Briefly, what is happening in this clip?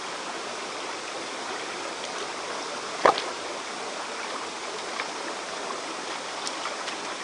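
Steady rushing of running water, like a stream.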